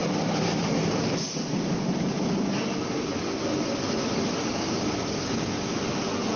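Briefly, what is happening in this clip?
Steady, loud din of a steel drum factory: machinery and ventilation fans running continuously, with a faint low hum through it.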